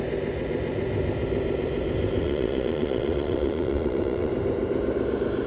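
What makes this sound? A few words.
RC model motor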